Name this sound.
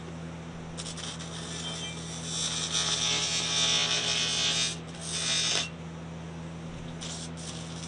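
TIG welder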